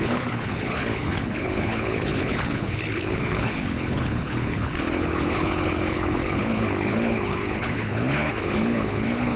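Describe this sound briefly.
Motocross dirt bike engine being ridden hard, its pitch rising and falling again and again as the throttle is opened and closed.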